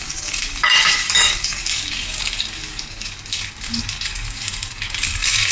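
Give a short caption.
A threadfin fish fillet sizzling as it pan-fries in oil in a wok.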